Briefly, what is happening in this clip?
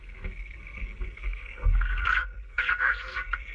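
Wind buffeting the microphone and water rushing and splashing along the hull of an RS600 dinghy under sail, with irregular knocks and spray hits throughout.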